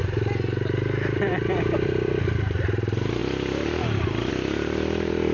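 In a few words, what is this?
motorcycle engine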